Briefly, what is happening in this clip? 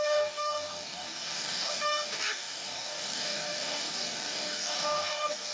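CNC router carving a wooden panel.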